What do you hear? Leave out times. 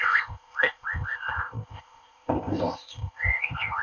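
Knife slicing through a block of tempe and tapping on a wooden cutting board in scattered soft strokes, while a small bird chirps in quick runs of short notes.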